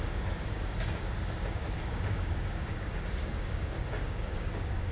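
Passenger train rolling past, a steady low rumble of wheels and cars on the rails.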